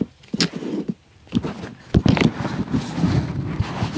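Handling noise from cards and packs: a few soft taps, one sharp knock about two seconds in, then steady rustling.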